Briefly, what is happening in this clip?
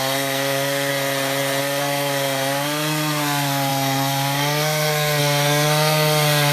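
Stihl MS881 two-stroke chainsaw running under load in a Logosol wide chainsaw mill, ripping a slab lengthwise through a log. The engine holds a steady pitch that wavers slightly as the cut goes.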